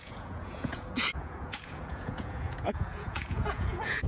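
Several sharp cracks at irregular intervals, the first right at the start and the rest spread over the next few seconds.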